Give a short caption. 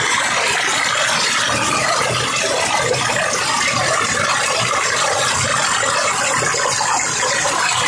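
Water of a small waterfall dropping about two feet onto rock and running over it, a steady rush and splash.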